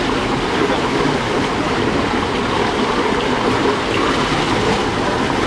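Water rushing steadily through the launch basin at the top of a speed water slide.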